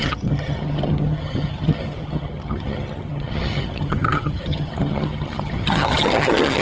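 Low sloshing of sea water against a kayak, with wind on the microphone and a few sharp clicks. About five and a half seconds in, a hooked Pacific halibut thrashes at the surface beside the kayak, and loud, continuous splashing takes over.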